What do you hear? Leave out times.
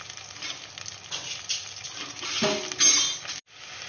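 A spatula scraping and clinking against a pot as spice paste is stirred and sautéed, with the paste sizzling. There are a few scrapes and knocks.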